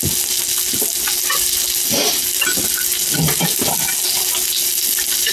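Thin beef slices sizzling on a tabletop grill, a steady hiss, with light clinks and scrapes of a spoon in a bowl and a fork on a plate scattered through it.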